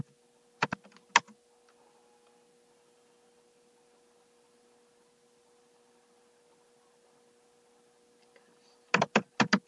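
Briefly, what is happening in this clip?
Typing on a computer keyboard.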